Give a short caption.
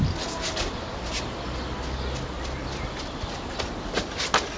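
Footsteps of trainers on a tiled floor as a person steps quickly through a footwork drill.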